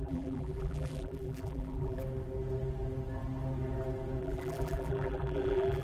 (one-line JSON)
{"title": "112台灣台北市北投區學園路1號國立臺北藝術大學圖書館 - the sound around the pond", "date": "2012-10-19 12:40:00", "description": "the pipe in water (recorded in a part which above the water)", "latitude": "25.13", "longitude": "121.47", "altitude": "83", "timezone": "Asia/Taipei"}